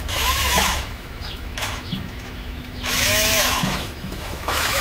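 Three short runs of a small electric motor, each under a second long, its whine rising and then falling in pitch as it spins up and stops.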